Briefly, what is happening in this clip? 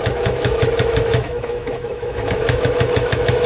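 Home sewing machine stitching through a quilt at speed, its motor running with a fast, even patter of needle strokes.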